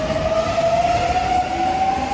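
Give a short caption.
Double-deck electric suburban train pulling away: its motors whine, rising in pitch as it gathers speed.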